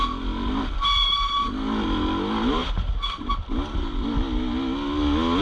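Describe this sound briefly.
Dirt bike engine revving up and down over and over.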